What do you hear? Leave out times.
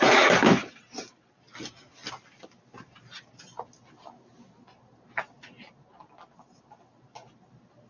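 Scattered clicks, taps and rustles of tools and supplies being handled on a craft table.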